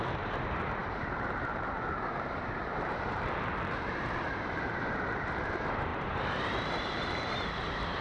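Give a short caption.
Wind rushing over a wing-mounted camera on a flying radio-controlled model Cessna 350.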